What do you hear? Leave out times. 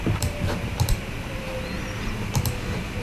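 A few sharp clicks at a computer.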